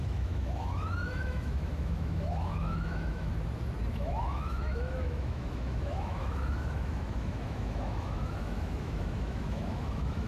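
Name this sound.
siren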